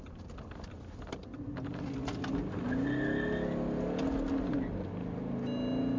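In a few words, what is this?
car engine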